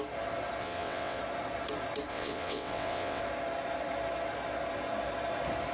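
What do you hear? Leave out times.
Hammer blows on a small tool against a timber slab, in short runs of quick taps.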